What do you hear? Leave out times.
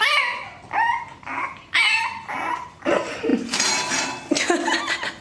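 A dog vocalizing in a string of short whines and yips that bend up and down in pitch.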